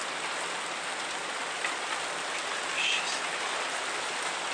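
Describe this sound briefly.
Steady rain hissing.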